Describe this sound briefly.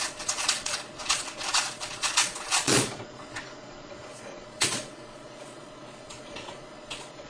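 3x3 Rubik's cube turned rapidly in a speedsolve.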